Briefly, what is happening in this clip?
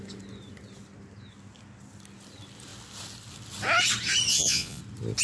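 Hamadryas baboons screaming.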